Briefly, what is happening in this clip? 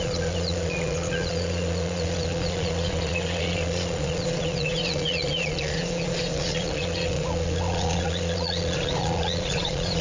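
Birds chirping and calling in the bushveld, many short, high chirps over a steady hum.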